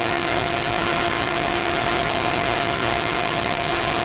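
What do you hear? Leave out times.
RC plane's motor and propeller heard from the onboard camera, loud and close.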